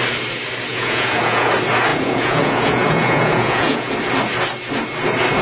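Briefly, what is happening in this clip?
High-velocity pet grooming dryer blowing air through its hose and nozzle.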